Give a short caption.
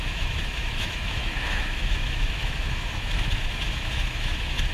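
Yamaha SR400's air-cooled single-cylinder four-stroke engine running steadily under way, mixed with wind and road noise.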